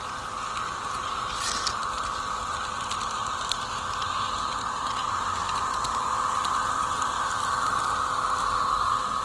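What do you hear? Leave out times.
HO-scale model train running on the layout, with a steady mechanical rattle of wheels on track.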